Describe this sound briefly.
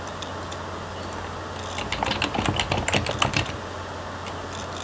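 Computer keyboard typing in several short bursts with pauses between, over a low steady hum.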